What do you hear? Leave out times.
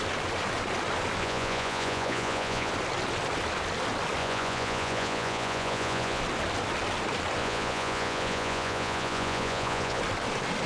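Shallow river running steadily over stones.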